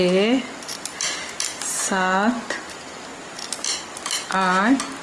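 Steel knitting needles clicking and scraping against each other as stitches are worked. A short, low, hum-like tone that lifts in pitch at its end recurs about every two seconds.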